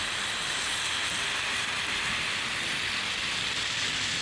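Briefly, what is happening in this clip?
Steady hiss of car tyres through slush on a snowy street, mixed with wind on the microphone.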